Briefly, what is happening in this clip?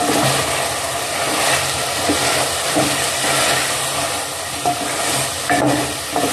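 Ridge gourd pieces being stirred into frying masala with a wooden spoon in a steel pot: a steady sizzle with scattered knocks of the spoon against the pot.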